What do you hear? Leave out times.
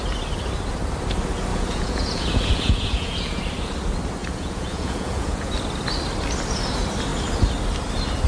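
Birds chirping over a steady low background rumble.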